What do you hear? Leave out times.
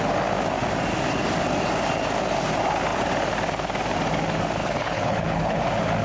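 Sikorsky CH-53G heavy-lift helicopter hovering low and setting down. It gives a loud, steady rotor thrum over the whine of its twin turboshaft engines, with thin high turbine tones.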